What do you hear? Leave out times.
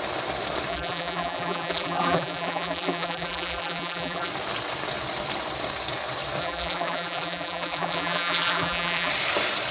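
Lentil and tomato curry sizzling and bubbling in a small frying pan while a silicone spatula stirs it now and then.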